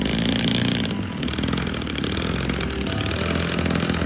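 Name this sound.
model airplane engine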